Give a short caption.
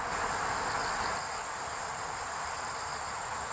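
A chorus of insects trilling: a steady high buzz with rapid pulsed trills, over an even rushing background noise.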